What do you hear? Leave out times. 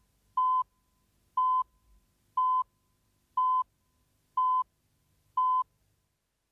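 Countdown beeps of a video tape leader.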